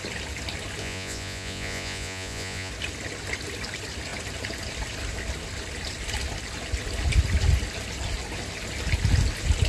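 Steady trickling of koi pond water. From about two-thirds in, irregular low rumbles come and go over it.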